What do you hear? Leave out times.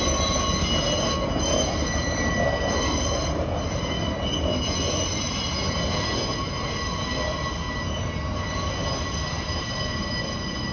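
Wheel flange squeal from a slow diesel-hauled train rounding a tight curve: several steady high-pitched squealing tones over the low running of the diesel locomotives.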